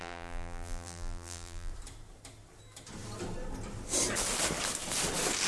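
A door being opened, a scraping rush starting about four seconds in and loudest near the end, over a low steady hum.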